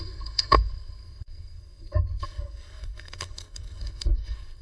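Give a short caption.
Hand work in a car's engine bay: scraping, clicking and knocking of tools and parts.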